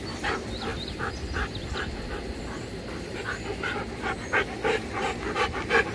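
A husky panting hard with its mouth open, about three quick breaths a second, easing off briefly in the middle; the dog is out of breath from running.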